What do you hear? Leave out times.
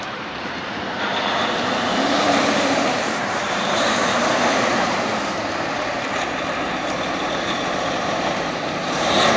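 Road traffic crossing a bumpy railway level crossing, with a Freightliner Cascadia semi truck's diesel engine running as it passes, along with tyre noise.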